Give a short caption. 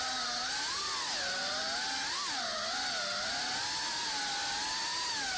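FPV racing quadcopter's brushless motors whining loudly, heard from the drone itself; the pitch rises and falls with the throttle, with a few quick upward swoops.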